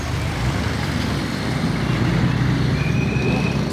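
Steady low rumble of a motor vehicle running, with traffic-like road noise.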